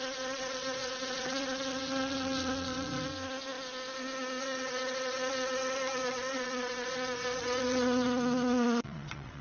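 Paper wasps buzzing at their nest, a steady droning hum with a slightly wavering pitch that grows louder toward the end and cuts off suddenly about eight and a half seconds in. A brief falling sweep follows near the end.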